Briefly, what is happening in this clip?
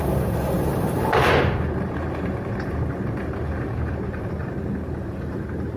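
Semi-automatic washing machine's spin-dryer motor and tub running with a low hum that eases off and fades as the tub slows, the brake now released so it spins freely without the 'ghan-ghan' noise.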